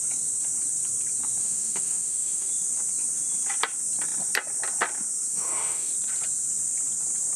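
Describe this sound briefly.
Steady, high-pitched buzzing chorus of summer insects.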